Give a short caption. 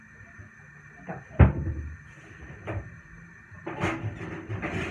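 Kitchen knocks and handling noise while a glass pan lid is fetched.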